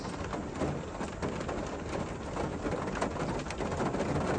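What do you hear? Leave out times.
Rain pattering on a Subaru's roof and windows, heard from inside the car.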